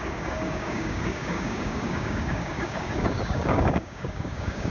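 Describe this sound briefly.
Vintage New York City subway cars running past on elevated track, their wheels rumbling and clattering over the rails.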